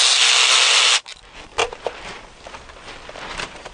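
Cordless power ratchet running steadily as it spins out an oil separator bolt, then stopping suddenly about a second in. A few light clicks and knocks follow as the plastic oil separator is worked loose by hand.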